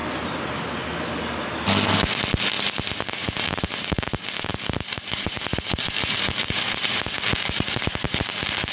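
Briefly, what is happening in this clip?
Stick (shielded metal arc) welding on rusty square steel tube.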